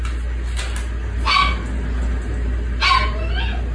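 A small dog giving two short whines, about a second and a half apart.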